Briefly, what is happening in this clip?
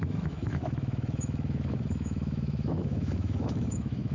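GPX Moto FSE300R dirt bike engine running steadily while riding.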